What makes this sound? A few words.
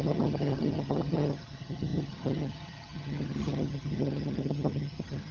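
bicycle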